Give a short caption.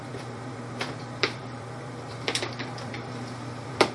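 Sharp clicks and taps from a cat-fishing wand's thin rod knocking against things on the table: a few scattered taps.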